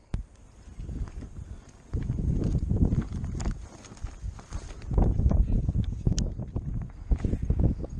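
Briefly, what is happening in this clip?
Wind buffeting the microphone in gusts, with scattered clicks and crunches of footsteps on a rocky, grassy shoreline.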